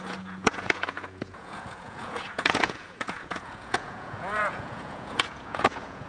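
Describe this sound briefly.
Skateboard with Tensor Mag Light trucks rolling on concrete, broken by a series of sharp wooden clacks as the tail and nose strike the ground on pops and landings of nose manual nollie flip attempts.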